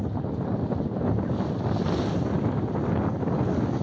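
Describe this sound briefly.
Wind buffeting the microphone on the deck of a car ferry crossing the Danube: a loud, steady rushing noise that flickers in strength throughout.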